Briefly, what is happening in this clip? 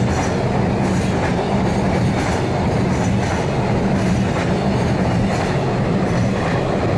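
A loaded freight train's Koki 107 container flatcars rolling past close by, a loud steady rumble and clatter of wheels on rail.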